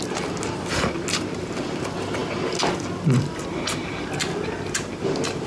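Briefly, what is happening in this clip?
Someone chewing a mouthful of adobo and rice.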